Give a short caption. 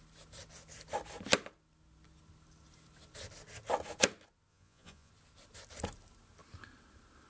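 Folding pocket knife with a slim 4-inch D2 steel blade slicing a lemon into rounds.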